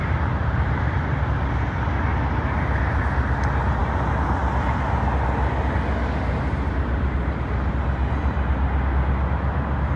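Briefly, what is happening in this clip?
Freight train of tank cars rolling past at a steady pace: a continuous low rumble with a rushing hiss of steel wheels on the rails.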